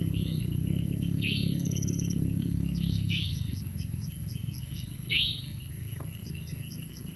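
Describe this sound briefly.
Evening chorus of frogs and insects.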